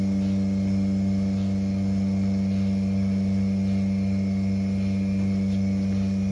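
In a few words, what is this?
electrical hum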